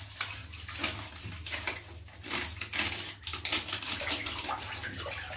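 Gelli Baff bath gel squelching and splashing in a bathtub as a child's hands move through it, in irregular wet slaps.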